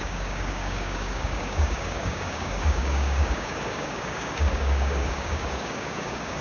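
Shallow mountain stream running over rocks: a steady hiss of flowing water. Short low rumbles come and go about two, three and five seconds in.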